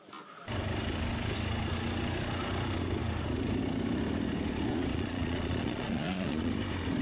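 Dirt bike engine running while riding along the trail, loudest from the camera rider's own bike, starting abruptly about half a second in.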